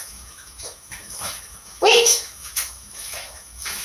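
A small dog barks once, a short sudden bark about halfway through; otherwise only faint shuffling.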